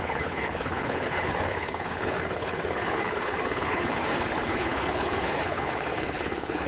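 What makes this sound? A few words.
helicopter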